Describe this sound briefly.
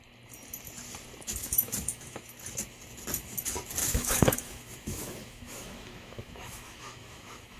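A husky-type dog moving about right at the microphone: irregular clusters of metallic jingling, like collar tags, and fur and paw scuffs, with quieter gaps between.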